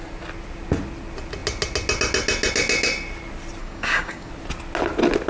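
A measuring spoon clicking rapidly against the rim of a plastic container, then the container's plastic lid being pressed on with several louder knocks and clicks near the end.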